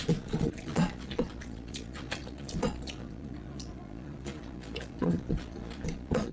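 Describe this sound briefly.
Close-miked eating by hand: fingers working veg pulao against a steel bowl and mouthfuls being chewed.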